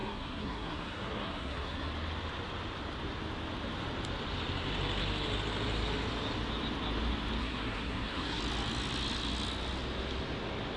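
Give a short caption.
Road traffic on a city street: a steady rumble of engines and tyres.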